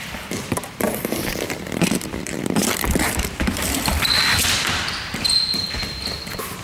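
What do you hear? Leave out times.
Floorball stick hitting a plastic floorball, with the ball knocking on the hall floor.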